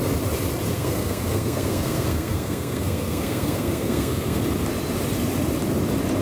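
Hot air balloon's propane burner firing in one long, loud, steady blast, heating the envelope as the balloon stands up on the ground.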